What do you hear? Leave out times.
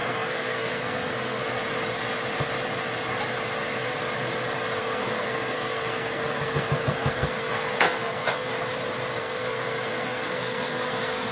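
Wooden spoon stirring a pan of lamb and vegetable curry.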